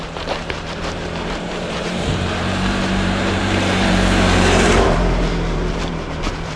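A motor vehicle passing close by: a low engine hum and rushing noise swell to a peak about four and a half seconds in, then fade away.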